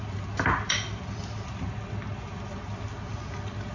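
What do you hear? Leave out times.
Metal potato masher pressing boiled potatoes in a glass bowl, with a few sharp clinks as it knocks against the glass.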